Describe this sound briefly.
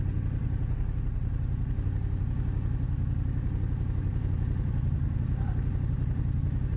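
Yamaha MT-07's parallel-twin engine, fitted with an SP Tadao Power Box full exhaust system, running at low, steady revs without revving up. The exhaust note is picked up through a lapel mic in the rider's back jeans pocket, with scattered rustling from the jeans' coated fabric.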